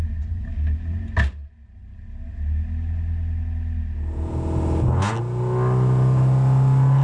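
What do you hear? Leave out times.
Honda Civic EG6 rally car's engine, heard from inside the cabin.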